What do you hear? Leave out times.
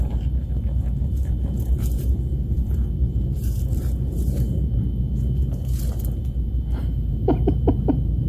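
Terrier puppy chewing and mouthing a plush toy: soft gnawing and rustling on the fur fabric.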